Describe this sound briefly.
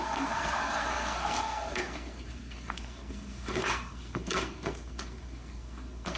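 Scattered light knocks and clicks as food, foil pans and seasoning jars are handled on a glass-topped table, about a dozen separate taps with pauses between them.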